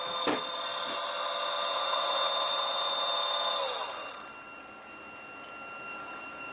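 20-volt DC motor run on 12 V from an IGBT PWM drive, giving a steady whine made of several tones. About four seconds in, its pitch slides down and it gets quieter as the motor is slowed until it is barely turning over, leaving a fainter steady PWM whine. A single click sounds about half a second in.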